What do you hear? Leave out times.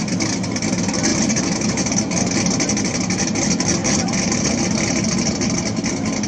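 Boosted drag-race car engines at the starting line: idling.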